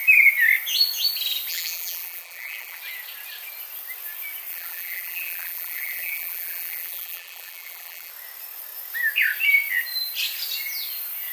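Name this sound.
bird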